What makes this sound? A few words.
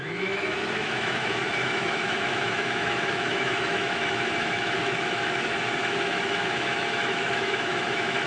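stand mixer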